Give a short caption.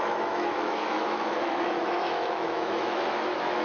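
A pack of stock cars racing around a short oval track, many V8 engines running together in a loud, steady drone.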